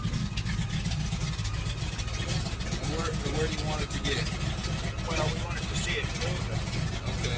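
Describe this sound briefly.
De Havilland Beaver's Pratt & Whitney R-985 nine-cylinder radial engine running steadily just after a cold start and still warming up, heard from inside the cockpit as a constant low drone.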